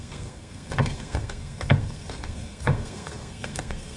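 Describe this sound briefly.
Hand-cranked tyre-fitting machine being worked to draw the wires of a solid rubber carriage-wheel tyre tight.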